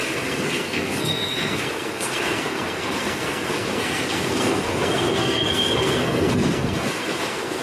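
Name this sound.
train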